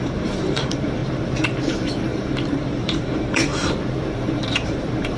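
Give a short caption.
Eating river snails with rice by hand: scattered short mouth clicks and smacks.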